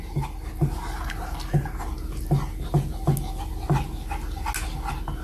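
A wooden spoon stirring thick, sticky starch paste in a saucepan, a soft stroke about two or three times a second, with one sharp tick near the end.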